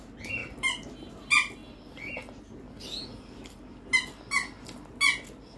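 A dog's squeaky ball toy being chewed, squeaking sharply about ten times, some squeaks in quick pairs.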